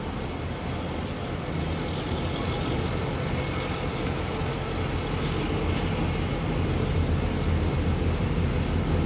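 Victorian Railways T-class diesel-electric locomotive T411's engine running with a steady low rumble as it approaches slowly, growing gradually louder.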